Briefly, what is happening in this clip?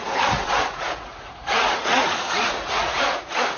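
Electric RC truck driving across a wooden plank deck.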